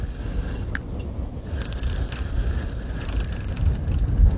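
Wind buffeting the microphone: a low rumble that gusts harder near the end, with a few faint clicks above it.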